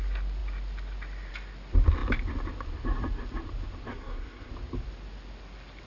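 Small quadcopter's electric motors and propellers fading out over about two seconds, then faint scattered knocks and low rumbles.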